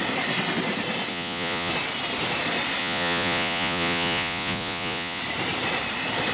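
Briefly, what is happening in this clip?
A long Japanese freight train passing a level crossing at speed.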